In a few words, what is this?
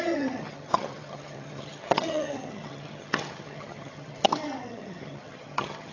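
tennis rally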